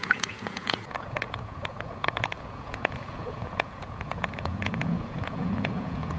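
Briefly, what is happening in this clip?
Heavy rain falling, with drops ticking sharply and densely on the camera and a steady hiss of rain on the wet ground, and traffic passing at a low level.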